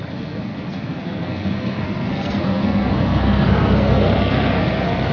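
Low engine hum of a motor vehicle growing louder over about three seconds, as if drawing near, then easing off a little near the end.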